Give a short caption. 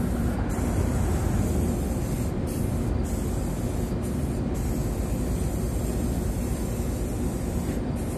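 Aerosol spray paint cans hissing steadily as paint is sprayed onto the surface of water in a tub, laying down a floating paint film for hydro-dipping.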